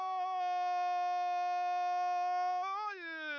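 A football commentator's long held "gooool" goal call, one loud steady high note that slides down in pitch about three seconds in before he goes back to talking.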